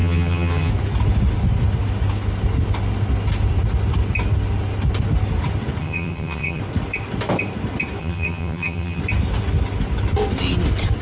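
Bosch oven's touch control panel beeping as the timer button is pressed over and over to set a one-hour cooking timer. Short high beeps come about two or three a second, in a run through the middle and again near the end, over a steady low hum.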